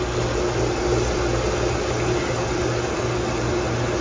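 Tap water running steadily from a kitchen faucet and a spray nozzle into an air fryer basket filling with soapy water in a stainless steel sink, a constant rush of water with a faint steady hum underneath.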